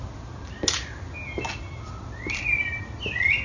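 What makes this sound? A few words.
high heels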